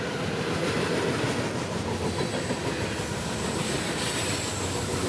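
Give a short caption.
Freight train's loaded flatcars rolling past at close range: a steady rumble and clatter of steel wheels on the rails, with a faint high wheel squeal wavering now and then.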